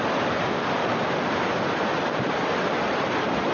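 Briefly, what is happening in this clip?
A river in flood rushing past: fast, churning brown floodwater making a loud, steady rushing noise.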